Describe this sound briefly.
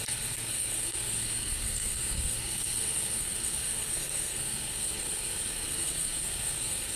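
Steady high-pitched trilling of insects.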